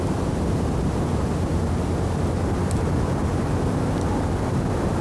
Stogi, Danzig, Polen - Stogi Plaza near Gdansk - signals of faraway cranes disembarking vessels early in the morning
Stogi Plaza near Gdansk - signals of faraway cranes disembarking vessels early in the morning. [I used Olympus LS-11 for recording]
Gdańsk, Poland